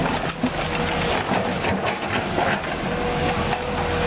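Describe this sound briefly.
Komatsu PC200-8 Hybrid excavator's diesel engine running steadily as it digs, with rock knocking against the bucket now and then.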